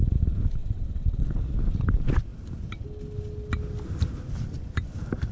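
Wind buffeting the microphone, heavier in the first couple of seconds, with scattered small clicks and knocks from a crab pot, net and crabs being handled. A short steady tone sounds for about a second near the middle.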